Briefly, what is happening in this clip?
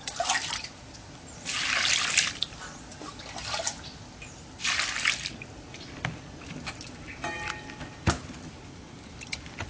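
Water splashing and dripping in brief bursts as vegetables are cleaned.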